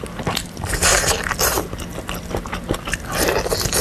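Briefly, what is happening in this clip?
Close-miked eating sounds: biting into and chewing large braised chicken drumsticks, in irregular short bursts.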